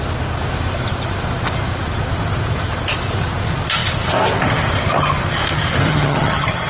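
A handful of sharp knocks and clatter, clustered from about two and a half to five and a half seconds in, as a man climbs onto the bow of a boat sitting on its trailer at a boat ramp. Under them runs a steady low hum from the pickup truck idling on the ramp.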